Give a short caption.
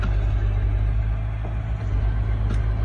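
Engine running steadily at low speed, a constant low hum with a few faint ticks.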